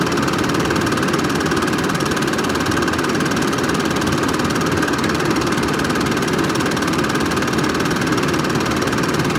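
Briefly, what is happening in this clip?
Film projector running: a steady, unchanging mechanical running sound from its motor and film transport.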